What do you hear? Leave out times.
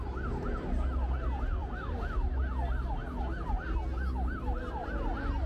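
Emergency vehicle siren on the yelp setting.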